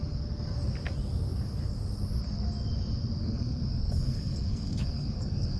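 Insects trilling in one steady high-pitched drone over a constant low rumble, with a few faint clicks.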